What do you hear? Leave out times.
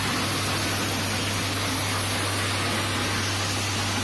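Supari (betel nut) cutting and processing machinery running: a steady, loud mechanical drone with a strong low hum and a constant rushing noise over it.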